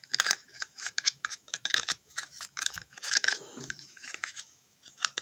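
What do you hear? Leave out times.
Folding trauma shears being unfolded and worked.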